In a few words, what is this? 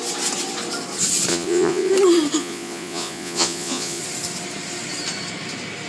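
voice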